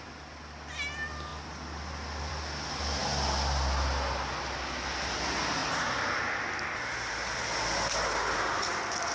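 Road traffic: cars passing on the street, the sound swelling and fading twice. A short run of quick falling chirps comes about a second in, and a sharp click near the end.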